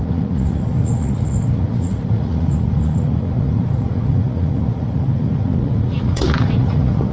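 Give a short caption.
Steady low background hum of the room.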